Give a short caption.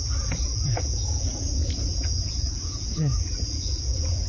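A steady, unbroken high-pitched chorus of night insects, chirring like crickets.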